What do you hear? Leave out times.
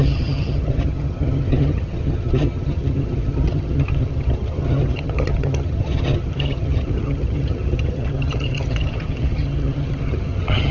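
Wind buffeting the microphone.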